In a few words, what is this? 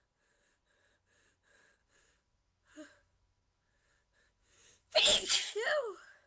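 sneeze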